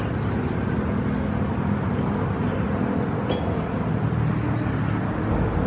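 Steady rumbling background noise with a low, even hum, like a running motor. A few faint high bird chirps come in the first second, and a single sharp click about halfway through. Near the end the sound turns abruptly duller.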